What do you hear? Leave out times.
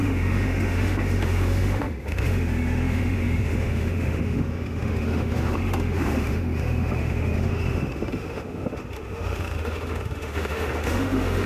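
Diesel engine of a Mecalac 12MX wheeled excavator running steadily, its level rising and falling as the machine works. A few sharp knocks of the bucket against concrete rubble.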